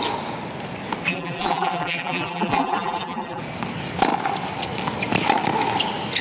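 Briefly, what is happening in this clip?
Tennis ball struck back and forth with racquets during a rally.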